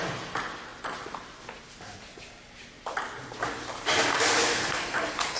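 Table tennis ball knocking sharply on the table and paddles, a few separate clicks in the first three seconds. From about three seconds in, a louder rushing noise sets in, with a short high squeak near the end.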